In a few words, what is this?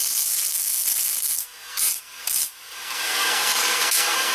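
welder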